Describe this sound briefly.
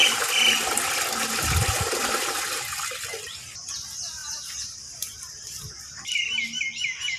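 Outdoor ambience of insects trilling fast and high, with birds calling on and off.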